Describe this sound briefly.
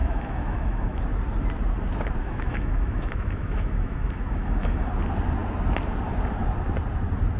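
Outdoor street ambience: a steady low rumble of road traffic, with no single sound standing out.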